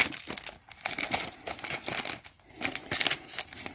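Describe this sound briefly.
Magic: The Gathering trading cards being handled and flipped, with scattered soft clicks and slides of card against card.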